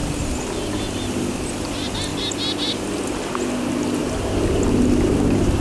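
Creek water running and gurgling steadily, swelling a little near the end. A bird sings a quick run of about six high notes a couple of seconds in.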